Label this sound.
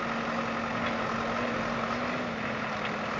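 backhoe loader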